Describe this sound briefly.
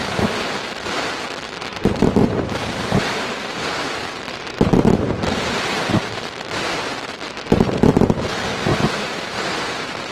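A 100-shot fan-shaped firework cake firing.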